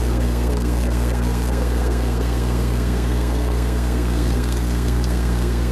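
Steady low hum with a faint even hiss and no distinct events.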